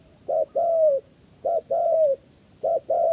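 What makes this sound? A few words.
dove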